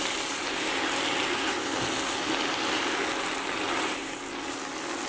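Silicone spatula stirring and tossing idli pieces and vegetables in a nonstick kadai, scraping against the pan, over the steady sizzle of the food frying in oil.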